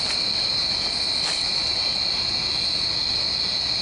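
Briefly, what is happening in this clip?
Night chorus of crickets: a continuous high trill in two steady pitches, unbroken throughout.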